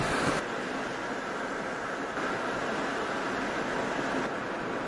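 Steady road and engine noise heard inside a moving vehicle on a wet highway. The noise shifts abruptly in tone about half a second in and again a couple of times.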